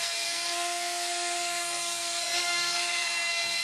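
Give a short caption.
Harbor Freight handheld router running at speed with a solid carbide downcut spiral bit, rough-cutting a fiberglass airplane bulkhead along a template. It makes a steady high whine whose pitch sags slightly as the bit bites.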